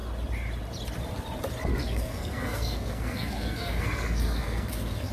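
Ducks quacking repeatedly in short calls over a steady low rumble, with a single sharp thump about one and a half seconds in.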